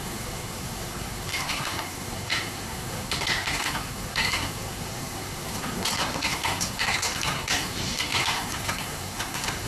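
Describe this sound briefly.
Typing on a computer keyboard: irregular runs of keystroke clicks with short pauses between, over a steady low hum.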